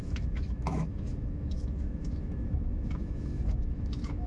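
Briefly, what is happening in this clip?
Steady low rumble inside a passenger train coach as the train pulls slowly out of a station, with scattered sharp clicks and knocks from the running gear and coach.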